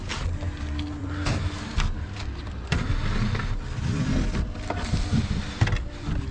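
Irregular knocks and scuffs over a low rumble: handling noise from a camera being moved about on an asphalt-shingle roof.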